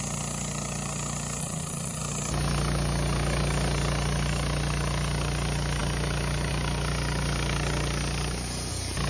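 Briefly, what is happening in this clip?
Wood-Mizer LT15 Start portable bandsaw sawmill running with its blade cutting through a Douglas fir cant: a steady engine drone whose pitch and loudness change abruptly several times.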